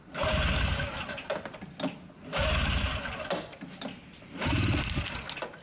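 A 1983 Yamaha snowmobile's two-stroke engine being cranked over by its pull starter, three pulls about two seconds apart, each a burst of about a second that spins the engine without it catching. The ignition is switched off, so it does not fire.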